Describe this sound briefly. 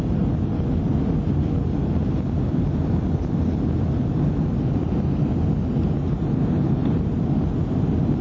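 Steady low rumble of a jet airliner's engines and rushing air heard inside the cabin on final approach with the flaps extended, with a faint steady hum running through it.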